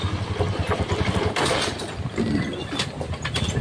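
Small motorcycle engine running at low road speed, heard from the rider's position, with a fast low pulsing; a short rush of noise about one and a half seconds in is the loudest moment.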